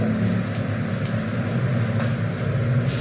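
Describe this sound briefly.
Grooming scissors snipping through a dog's head fur a few times, sharp short clicks over a steady low mechanical hum.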